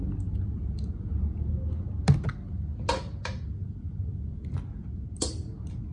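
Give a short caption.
Metal tongs clicking and tapping as cooked shrimp are set into a plastic container: a handful of short, sharp clicks.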